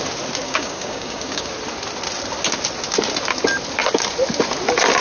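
A dove cooing in the background, with scattered light clicks and knocks and a short louder rustle near the end.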